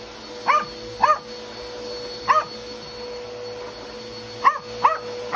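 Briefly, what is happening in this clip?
Small dog barking at a running upright vacuum cleaner: over twenty short, high yips in quick clusters of two or three, over the vacuum motor's steady hum.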